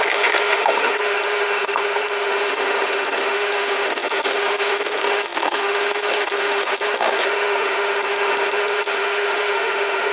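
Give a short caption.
Kitchen food-prep handling sounds: scattered clicks, taps and short rustles as condiments and seasonings go into a glass baking dish and beef short ribs are laid in the marinade, over a steady hum.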